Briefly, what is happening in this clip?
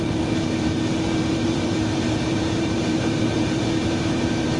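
Steady, loud industrial machinery hum, with two low steady tones over a dense noise bed.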